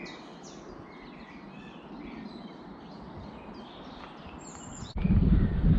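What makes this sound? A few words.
bird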